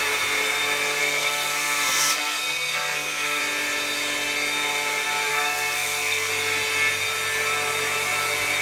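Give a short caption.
Electric router running steadily with a high whine while its bit cuts across a wooden slab, planing it flat from a sled. The cutting noise grows louder a few times as the bit bites harder.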